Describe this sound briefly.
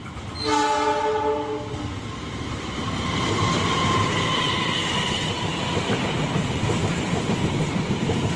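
Indonesian diesel-hauled passenger train.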